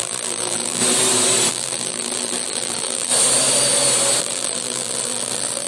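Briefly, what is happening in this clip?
Parrot AR.Drone 2.0 quadcopter's four electric motors and propellers buzzing steadily as it hovers, with a high-pitched whine on top.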